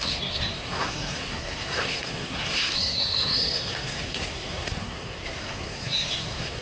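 Long-tailed macaque giving high, thin squeaks: three brief calls near the start, in the middle and near the end, the middle one the longest and stepping up in pitch. Scattered clicks and rustles lie between them.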